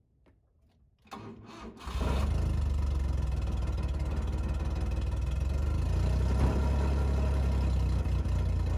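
A kei mini truck's small engine cranks and catches about one and a half seconds in, then idles steadily.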